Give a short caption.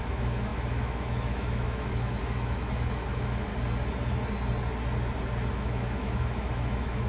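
Steady low hum with a faint regular pulse in it and a light hiss above; no other events.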